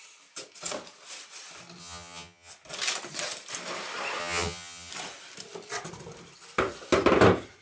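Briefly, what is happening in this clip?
Unpacking a mitre saw: polystyrene foam packaging and a cardboard box rubbing, scraping and creaking as the saw is lifted out, with knocks of metal and plastic parts being handled and set down. The sounds come in irregular bursts.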